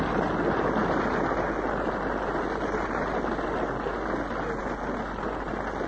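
Steady rushing noise with no clear pitch or rhythm, cutting off abruptly near the end.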